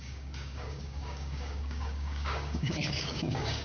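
Rottweiler puppy making a few short whines close together about three seconds in, over a steady low hum.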